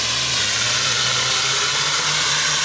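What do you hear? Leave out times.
Mindrill YODHA-200 pneumatic crawler drill's air motors running as it trams on its tracks: a loud, steady hiss of exhausting compressed air over a low wavering hum.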